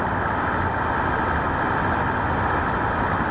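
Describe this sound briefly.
Motor and propeller of a radio-controlled P-51D Mustang model in flight, with the rush of air, heard from inside the cockpit: a steady howling noise with a faint steady whine running through it.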